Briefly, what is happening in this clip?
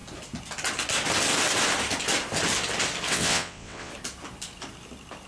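Kittens play-fighting on a plush couch.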